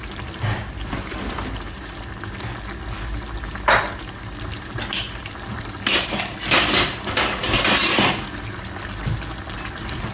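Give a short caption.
Metal spoon stirring a simmering fish and vegetable stew in a pan, with scattered clinks and scrapes against the pan.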